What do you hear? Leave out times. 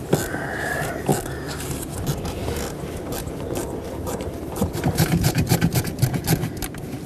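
Ratchet with an 8mm socket loosening an ignition coil's hold-down bolt.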